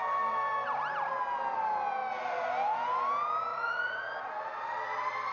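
Several fire apparatus sirens sounding at once. Their overlapping wails slowly fall and rise, with a quick warble of up-and-down sweeps about half a second in.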